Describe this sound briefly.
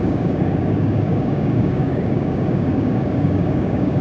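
Steady road and engine rumble inside a moving car.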